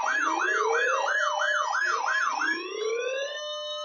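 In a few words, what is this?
weather radio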